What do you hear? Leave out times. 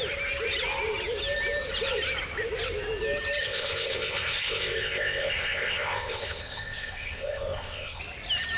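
Many birds chirping and singing together, dense high twittering throughout.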